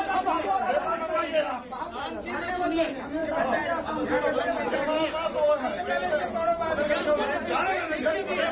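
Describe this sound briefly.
A crowd of men arguing, many voices talking and shouting over one another at once, without a break.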